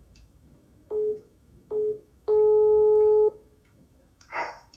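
Telephone call tones through a phone's speaker: one steady pitch sounding in short beeps and one longer beep of about a second, as an outgoing call rings out.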